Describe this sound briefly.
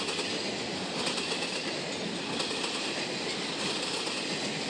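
CSX freight train running past close, its wheels rattling over the rails and a railroad diamond crossing in a steady, evenly spaced clatter under a continuous rolling rumble.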